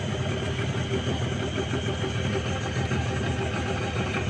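Boat engine idling, a steady low hum.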